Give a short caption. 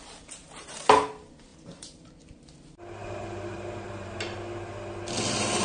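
Wood lathe spinning a segmented wooden bowl while a gouge cuts the inside, in loud cutting passes that come and go over the motor's hum.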